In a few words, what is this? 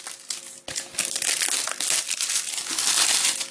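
shrink-wrap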